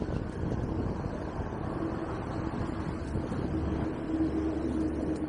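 Wind buffeting the microphone of a camera on a moving electric bicycle, over low road and traffic noise. A faint steady whine comes in about two seconds in and holds.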